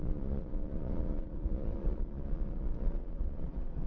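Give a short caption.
Subaru BRZ's flat-four engine heard from inside the cabin at track speed.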